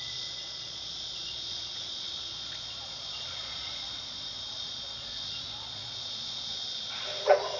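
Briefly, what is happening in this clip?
Insects droning steadily in a high, even chorus while a steam locomotive approaches.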